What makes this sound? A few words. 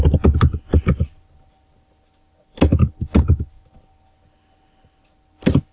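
keyboard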